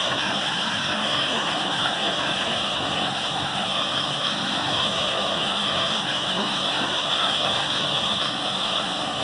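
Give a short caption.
Waterfall plunging over a rock face into a pool.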